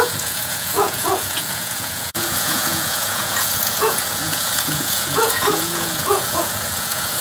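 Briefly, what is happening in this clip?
A steady hiss of nettle leaves sizzling in a metal wok over a wood fire, with several short calls breaking in.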